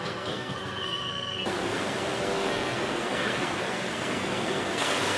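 Steady machine noise of a crate-handling line: roller conveyors and a brush crate washer running as plastic tulip crates move through. The noise steps up abruptly about one and a half seconds in and again near the end.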